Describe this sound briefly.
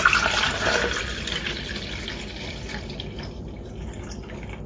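Kombucha poured from a bottle through a metal mesh strainer into a steel cup.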